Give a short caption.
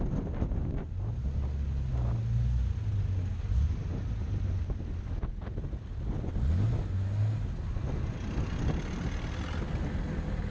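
Vintage and classic cars driving past one after another on cobblestones, their engines running and rising in pitch a few times as they pull away. Wind rumbles on the microphone.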